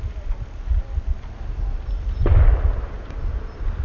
Langel Binnenwasser, Köln, Deutschland - Sonntags in der Sonne / Sunday in the sun
Sonntags bei 20 ° C und Sonne, einer der ersten schönen Frühlingstage.
Am Totarm des Rheins, dem sogenannten "Binnenwasser".
Die meisten Geräusche bewegen sich hinter mir vorbei.
Vögel, ein Knall, Stimmen, ein Auto, ein Motorrad und ein Flugzeug.
Sundays at 20 ° C (68 F) and sun, one of the first beautiful spring days.
Sitting at a dead water of the Rhine, the so-called "Binnenwasser".
Most sounds passed behind me.
Birds, a bang, voices, a car, a motorcycle and an airplane.
Cologne, Germany, 9 March 2014, ~16:00